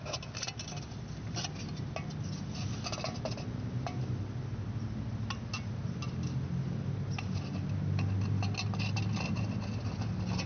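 Thin aluminium Foster's beer can being handled and worked by hand: scattered light clicks, ticks and crinkles of the can metal, over a steady low rumble.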